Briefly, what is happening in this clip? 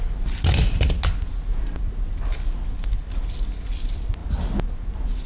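Chef's knife slicing through raw beef short rib on a wooden cutting board.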